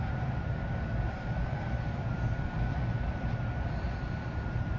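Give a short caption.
Lennox heat pump indoor unit running steadily in cooling: an even blower hum and airflow noise with a thin, steady high whine over it.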